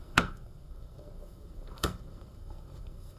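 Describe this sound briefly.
Hardcover watercolour journal with an elastic strap being handled and opened on a table.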